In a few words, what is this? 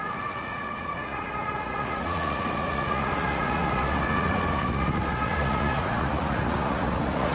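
siren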